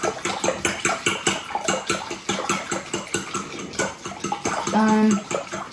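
A spoon stirring dissolving crystal jelly in hot water in a glass mixing bowl: quick, even clinks of the spoon against the glass, about five a second, over the slosh of the liquid. The stirring stops shortly before the end.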